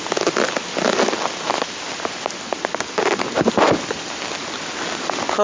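Raindrops tapping irregularly close to the microphone in light rain, with a cluster of louder knocks about three seconds in. Near the end comes a short squeak-like sound that falls steeply in pitch.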